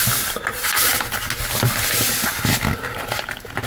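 Hands positioning a plastic action figure on its display stand: light scattered clicks and taps, with two sharper ones about one and two seconds in.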